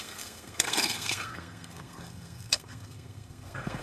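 Hands scrabbling through loose garden soil to dig out potatoes. There is a single sharp clink about two thirds of the way through, typical of a potato dropped into a stainless steel bowl.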